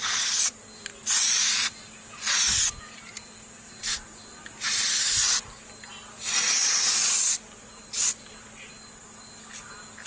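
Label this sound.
spray can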